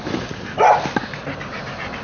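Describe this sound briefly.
A small dog barking.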